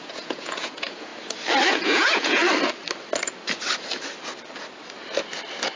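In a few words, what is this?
zipper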